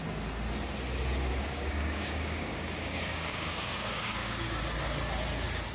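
Road traffic noise, with a motor vehicle's engine rumbling close by and loudest between about half a second and two seconds in.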